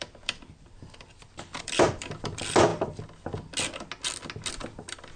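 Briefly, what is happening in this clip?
Socket ratchet clicking in short irregular runs as a bolt on the new CCV bracket is tightened.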